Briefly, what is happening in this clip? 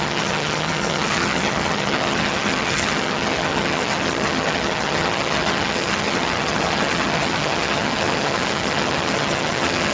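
Steady rush of airflow over the microphone in flight, with a faint, even low hum underneath.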